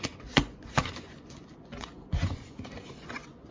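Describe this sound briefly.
Tarot cards being shuffled by hand, overhand.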